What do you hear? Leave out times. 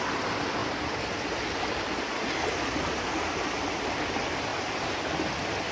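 Shallow river running fast over a stony bed: a steady rushing of water.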